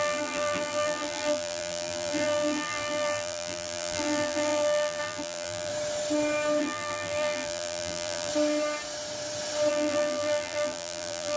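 CNC router spindle running at speed while its bit carves a relief pattern into a wooden door panel. It makes a steady high whine, with a lower, harsher tone that comes and goes every second or so as the cutter bites into the wood.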